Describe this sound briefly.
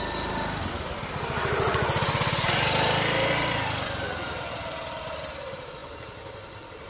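Small motor scooter engine running as the scooter rides up and slows to a stop.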